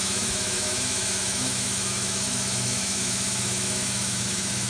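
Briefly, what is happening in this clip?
An engine idling with a steady, even low hum.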